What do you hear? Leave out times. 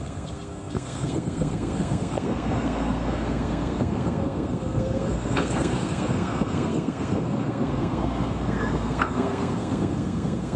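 Hyundai 160LC-7A tracked excavator's diesel engine running under hydraulic load as the boom lifts the bucket and thumb.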